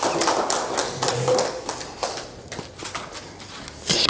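Audience applauding, a dense patter of claps that thins out and fades over the last second or so.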